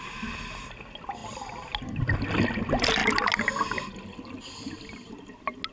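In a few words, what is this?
scuba bubbles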